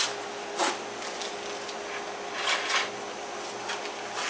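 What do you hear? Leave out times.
A few light knocks and clicks of objects being picked up and handled, at irregular intervals.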